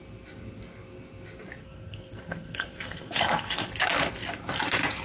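Newfoundland dog crunching a hard-baked homemade peanut-butter dog treat. After a quiet start, a run of sharp crunches begins about two and a half seconds in as it chews.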